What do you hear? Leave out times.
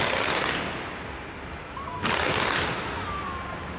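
Fireworks display.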